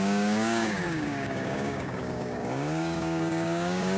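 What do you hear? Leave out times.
Arctic Cat ZR snowmobile's two-stroke engine, heard from the seat while riding.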